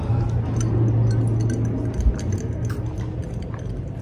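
Soft mouth sounds of someone sipping and tasting a tea, over a low steady hum that fades a little past halfway, with a few faint clicks and one small knock.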